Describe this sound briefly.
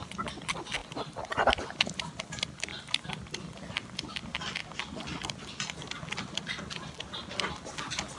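Kitten sucking on its own paw.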